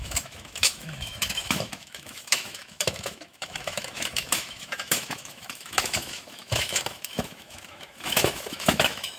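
Steel plate armour clanking and clinking as two armoured fighters grapple and strike, a string of irregular sharp metal knocks.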